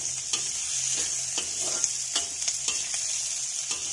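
A long steel spatula scrapes and knocks against a metal kadai about twice a second, stir-frying diced potato, capsicum and onion that sizzle steadily in the hot pan.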